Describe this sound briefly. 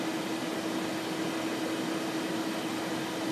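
Steady cockpit noise of a Cessna Citation Excel twin-turbofan business jet in flight on approach: an even rush of airflow and engine noise with one steady low hum beneath it.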